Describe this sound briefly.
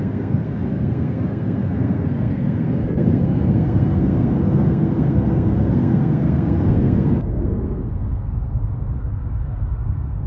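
A car driving at highway speed: steady road and tyre rumble with wind noise.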